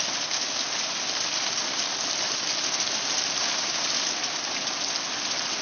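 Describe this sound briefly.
Heavy rain falling in a thunderstorm, a steady hiss that slowly grows louder.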